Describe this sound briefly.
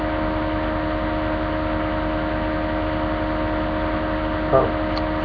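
Steady electrical hum with hiss, picked up by a webcam microphone.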